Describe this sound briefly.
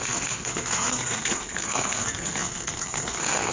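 Plastic packaging rustling and crinkling, with many small ticks, as a diamond painting kit is handled and packed back into its plastic bag.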